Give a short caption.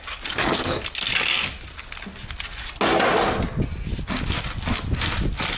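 Old brickwork and hard 3-to-1 sand-and-cement mortar being broken out with a steel bar and by hand: irregular knocks, scrapes and clinks as bricks and rubble are levered loose and dropped.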